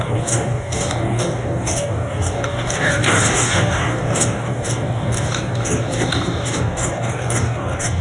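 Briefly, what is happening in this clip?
An alcohol-dampened wipe rubbing back and forth over a flexible steel build sheet: soft, repeated rustling and swishing strokes.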